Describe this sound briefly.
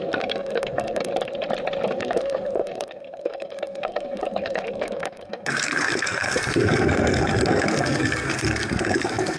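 Underwater ambience: dense crackling clicks over a watery hiss.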